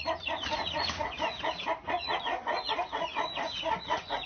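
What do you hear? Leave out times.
Chickens clucking and chirping: a dense, fast run of short, high, downward-sliding calls that starts after a moment of silence.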